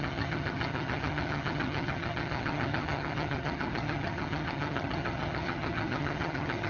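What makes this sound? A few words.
combine harvester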